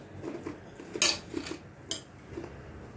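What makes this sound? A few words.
cutlery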